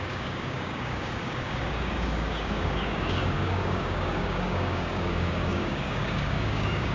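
Car engine idling: a steady low hum, a little louder from about two seconds in.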